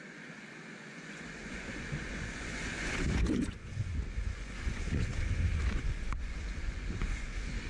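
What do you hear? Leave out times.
Whitewater rapids rushing and churning around a kayak, heard close up from the boat.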